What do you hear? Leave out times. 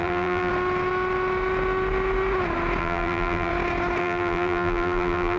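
Engine of a Gloria C8F single-seater racing car at speed, heard from the cockpit: the pitch climbs steadily and drops sharply at each gear change.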